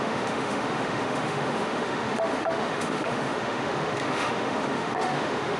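A few short, sharp wooden knocks and clicks as cut pine pieces are pulled apart and set down against each other and the scroll saw's metal table, over a steady background hiss.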